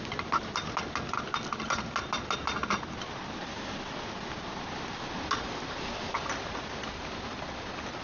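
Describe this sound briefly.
Metal utensils clinking and tapping while dalgona sugar candy is made. A few scattered taps.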